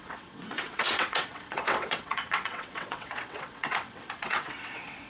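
Wooden clacks and knocks from an Ashford 8-shaft table loom as its castle and shafts are worked back and down over a jog to fold it. Irregular sharp clicks throughout, loudest in a quick cluster about a second in.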